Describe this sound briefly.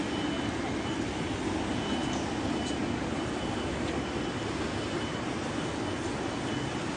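Steady city street traffic noise, a constant low rumble of road vehicles with no single event standing out.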